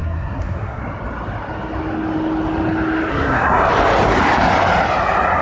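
Street traffic: a passing vehicle's engine and tyre roar swells about three and a half seconds in and then eases off, over a steady low rumble.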